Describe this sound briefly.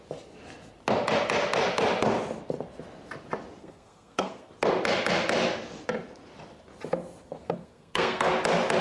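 A mallet tapping a wooden slatted shelf down onto the uprights of a wooden plant stand.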